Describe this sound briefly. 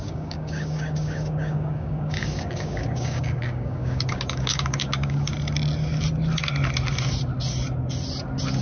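Aerosol spray-paint can spraying black paint onto plastic trim in several short bursts of hiss, over a low steady hum.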